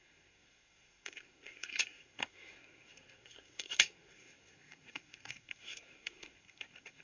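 Light clicks and knocks of Blu-ray discs and a plastic Blu-ray case being handled, discs lifted off their hubs and set back, with one sharper click a little past three and a half seconds in.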